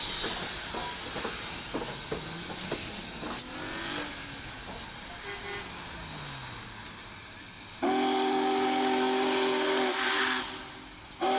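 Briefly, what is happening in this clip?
Union Pacific Big Boy steam train rolling past at close range, a steady rumble with its wheels clicking over the rail joints.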